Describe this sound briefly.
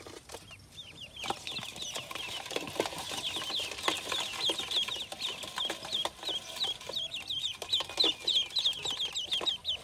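A group of ducklings peeping, many short, high chirps overlapping in a rapid stream.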